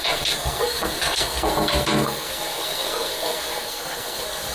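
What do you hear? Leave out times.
Kitten scrabbling about in an empty bathtub.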